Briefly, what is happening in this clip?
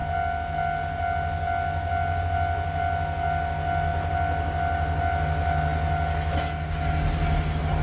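KiHa 40 diesel railcar train pulling away and passing a level crossing, its diesel engine giving a steady low rumble.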